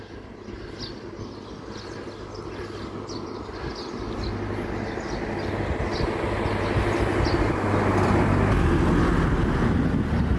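A motor vehicle's engine and road noise growing louder to a peak about two thirds of the way through, then dropping off suddenly. Short high chirps repeat through the first half.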